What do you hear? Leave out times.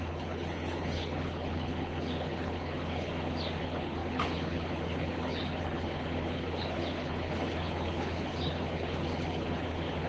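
A steady low mechanical hum with a constant hiss runs underneath.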